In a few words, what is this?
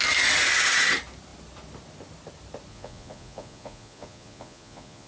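breathing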